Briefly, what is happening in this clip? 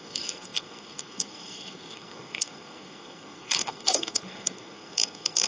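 Handling noise from taking apart a metal-cased arc lighter: sparse clicks and light scrapes as a small screwdriver works at the case and the inner body is eased out.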